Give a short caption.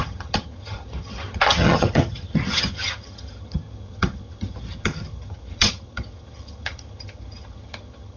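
Scattered sharp clicks and snaps.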